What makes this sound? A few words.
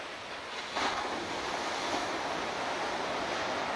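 ocean surf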